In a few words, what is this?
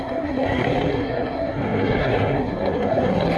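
diesel locomotive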